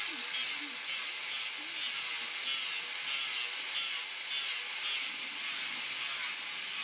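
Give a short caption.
Hand-held angle grinder fitted with a sanding disc running steadily while shaping a wooden spoon blank, the abrasive disc hissing against the wood.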